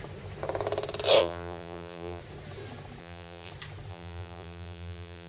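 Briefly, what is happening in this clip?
Common hill myna calling.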